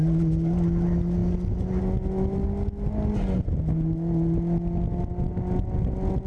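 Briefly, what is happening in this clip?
Turbocharged Mazda MX-5's engine heard from inside the cabin under hard acceleration. Its pitch climbs through the revs and drops back at quick gear changes.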